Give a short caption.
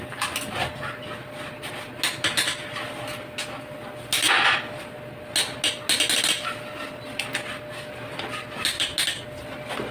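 Torque wrench and socket clinking and ratcheting on the steel cylinder head bolts as they are tightened and the socket is moved from bolt to bolt. The sound is a scattered series of short metallic clicks and clatters.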